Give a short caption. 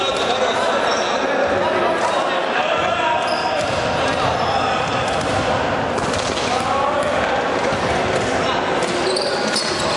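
Basketball bouncing on a hardwood gym floor, with indistinct players' voices echoing through the hall.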